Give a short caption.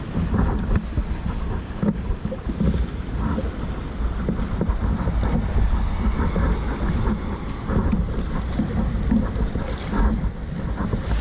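Wind buffeting the microphone.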